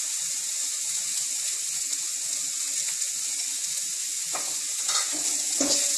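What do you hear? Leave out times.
Grated gooseberries and tempering sizzling steadily in hot oil in a steel kadai.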